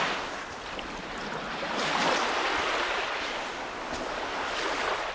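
Small waves of Lake Superior washing up onto a sandy, pebbly beach and drawing back. The surf swells and fades about every two to three seconds.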